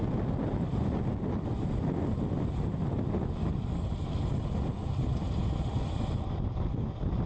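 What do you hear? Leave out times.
Wind buffeting the action camera's microphone, mixed with the rumble of a road bike's tyres over a bumpy, poorly surfaced descent.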